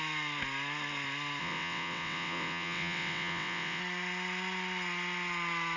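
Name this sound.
chainsaw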